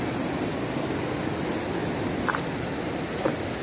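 River water rushing past, a steady even noise, with two small knocks about two and a half and three and a half seconds in.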